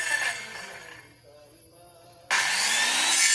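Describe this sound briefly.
Handheld electric circular saw cutting wooden planks, the motor running loud under load with its pitch sagging as it bites.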